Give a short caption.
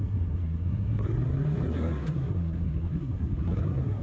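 Polaris RZR side-by-side engines on a rock-crawl climb: a steady idle close by, with the engine revving up and down several times as the machine ahead works its way over the rocks.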